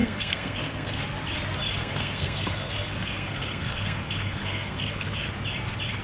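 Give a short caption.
A guinea pig chewing grass with faint, soft crunching clicks. Behind it, a steady chorus of insects chirps in rapid, even pulses.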